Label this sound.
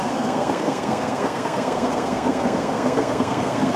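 stream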